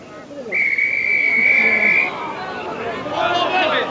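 Referee's whistle: one long steady blast of about a second and a half, stopping play at a scrum that has gone down and awarding a penalty. Voices follow near the end.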